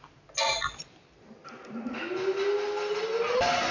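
An allen wrench clinks once against the steel lap joint screw and shaft coupling about half a second in, with a short metallic ring. In the second half comes a faint tone that slowly rises in pitch, then cuts off just before the end.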